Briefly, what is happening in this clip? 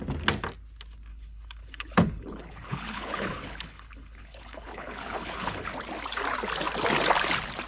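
Kayak paddle strokes swishing and splashing through the water in spells.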